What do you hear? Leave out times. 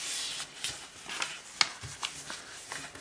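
A sheet of A4 paper being folded and creased by hand into a paper airplane: irregular dry rustles and swishes as fingers slide along the folds, with short sharp ticks of the paper.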